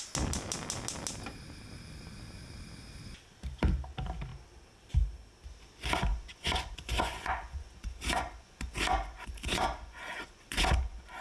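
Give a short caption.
Kitchen preparation sounds.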